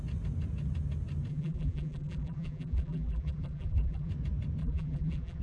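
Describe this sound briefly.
Inside the cab of an electric freight locomotive on the move.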